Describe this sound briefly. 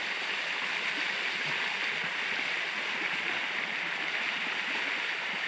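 Rushing waterfall water splashing on and around the camera, a loud steady noise with a few low thumps.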